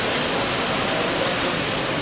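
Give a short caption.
OO gauge model diesel locomotive running with a train of coaches along the layout track, with a faint on-and-off high-pitched whine, over the steady hubbub of a busy exhibition hall.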